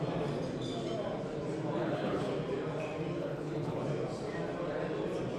Smíchovské nádraží restaurace Oáza Praha, Česká republika - Ambience during the lunch
Prague-Prague, Czech Republic, 14 November